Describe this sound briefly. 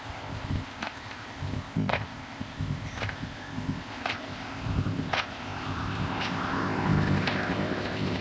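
Road traffic of three-wheeler CNG auto-rickshaws, engines running and passing.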